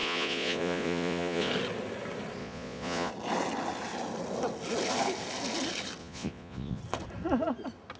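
Loud rushing roar of longboard wheels on rough asphalt mixed with wind, during a downhill slide, with several scrapes and knocks in the middle as the rider goes down onto the road. The roar dies away near the end.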